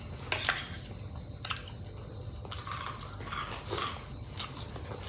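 A person chewing and crunching a mouthful of shredded green mango salad, close to the microphone, with a few short sharp clicks.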